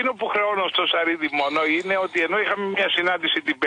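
Speech only: a person talking in Greek without pause, as heard in a radio broadcast.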